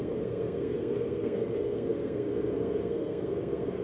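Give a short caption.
Ambient drone soundtrack of a contemporary dance performance: a steady, dense low rumble with several held tones over it, unchanging throughout, with a few faint ticks.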